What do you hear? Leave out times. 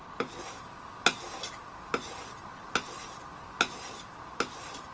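An A2 steel blade being honed on a Norton translucent Arkansas stone, with a run of rubbing strokes.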